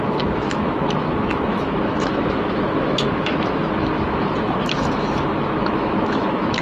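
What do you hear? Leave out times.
A person chewing and eating rice and curry by hand, close to a clip-on microphone: scattered small clicks and mouth sounds at irregular moments over a steady background hiss.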